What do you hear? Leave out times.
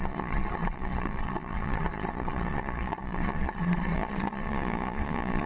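Land Rover V8 engine running hard under load over rough grass, revs rising and falling with the throttle.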